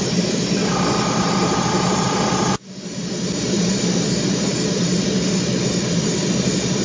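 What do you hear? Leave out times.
Airbrush spraying candy paint: a steady airy hiss, over a low steady hum.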